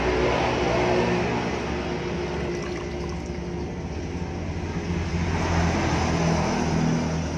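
Motor vehicles passing on a road, the engine hum and road noise swelling twice.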